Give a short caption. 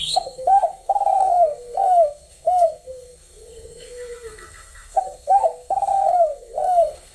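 Spotted dove (tekukur) cooing: repeated phrases of four or five quick, arched coos, the later phrases trailing into a lower, softer coo.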